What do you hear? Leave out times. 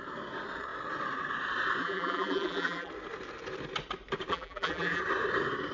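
The blade of a hand-cranked adjustable circle cutter scraping and squeaking as it is turned round through 3/16-inch foam core, working deeper with each turn toward cutting the disc free.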